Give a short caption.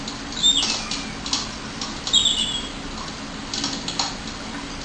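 Colored pencil lead tapping and scratching on drawing paper in short, irregular shading strokes, over a steady low hum.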